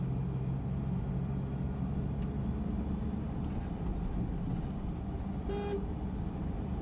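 Car engine and tyre noise heard from inside the cabin while driving, a steady low drone. About six seconds in, a car horn gives one short toot.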